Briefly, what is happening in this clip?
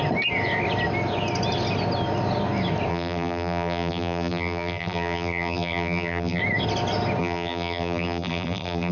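Many small birds chirping and twittering, short rising and falling calls that come thick and fast throughout, over a steady hum.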